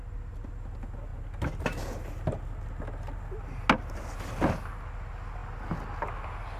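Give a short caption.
An old wooden sewing machine table being handled: its drawer pulled and scattered knocks and taps of wood, over a steady low hum.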